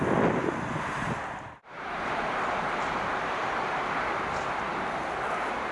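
Low rumbling that cuts off abruptly about one and a half seconds in, followed by a steady rushing noise of an electric train approaching, with wind on the microphone.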